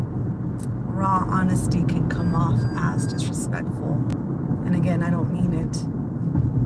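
Steady low rumble of a car driving, heard from inside the cabin, with a woman's voice speaking in short broken phrases over it.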